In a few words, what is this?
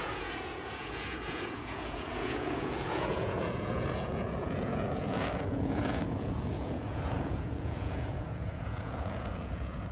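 jet aircraft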